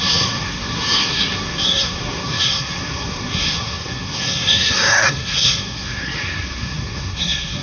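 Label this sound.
animal calls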